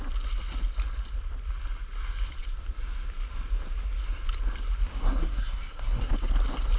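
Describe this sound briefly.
Wind noise on the microphone over water lapping and splashing against a stand-up paddleboard.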